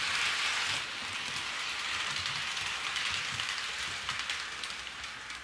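HO scale model diesel locomotive and flatcars running along the track: a steady rattling hiss of wheels and gearing with a low motor hum and small clicks, fading near the end.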